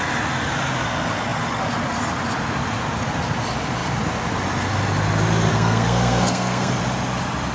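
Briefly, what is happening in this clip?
Road traffic.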